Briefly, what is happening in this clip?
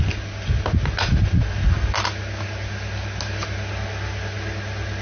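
Small screwdriver turning the screw under a plastic display base to free a diecast model car, with scattered clicks and knocks of the plastic base and car being handled.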